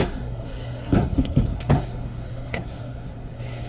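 A few sharp metal clicks and clinks at irregular spacing as the maglock's steel armature plate is handled against the magnet's aluminium housing, the loudest at the very start and another near the end.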